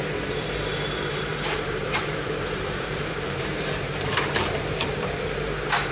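Light clicks and taps from printed circuit boards and their wiring being handled and moved, one about two seconds in and a cluster of several about four to six seconds in, over a steady background hum.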